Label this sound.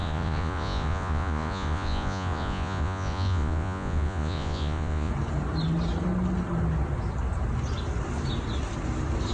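bird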